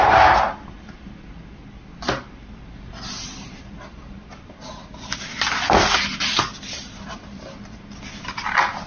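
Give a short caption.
Pages of a large hardcover art book being turned and pressed flat: a series of separate paper swishes and rustles.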